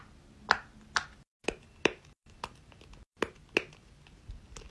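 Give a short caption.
Rainbow silicone pop-it fidget toy having its bubbles pressed.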